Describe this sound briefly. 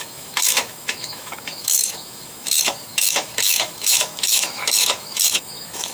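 Socket ratchet wrench clicking in short bursts as it is swung back and forth, backing out a 3/8 bolt that holds the lawn mower's recoil starter.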